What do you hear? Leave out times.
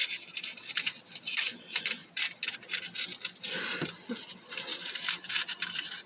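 A small keychain with a metal key and chain is being worked loose by hand, giving light clinks, rattles and crinkles in scattered clusters of clicks.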